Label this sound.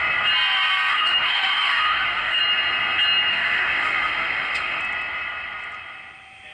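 model train horn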